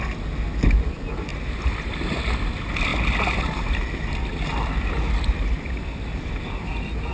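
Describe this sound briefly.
Kayak moving through choppy sea: water sloshing and splashing against the hull, with a low wind rumble on the microphone. A few sharp knocks stand out.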